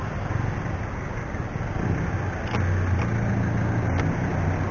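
Honda Dio scooter's single-cylinder engine running at idle, then pulling away about three seconds in, its steady hum getting louder.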